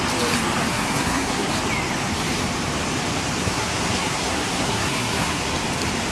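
Steady low rumble and hiss of outdoor background noise, with a few faint short chirps now and then.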